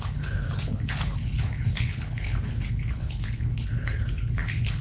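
Rottweiler puppies, about two and a half weeks old, licking and chewing at a lump of raw ground meat: quiet, irregular wet smacking and clicking over a low steady hum.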